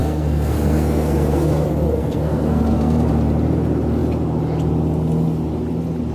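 A large truck's engine running close by with a steady low hum as it moves slowly past on the road.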